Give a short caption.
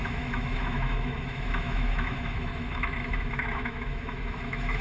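Wind rushing over the microphone of a camera mounted on a hang glider's wing in flight.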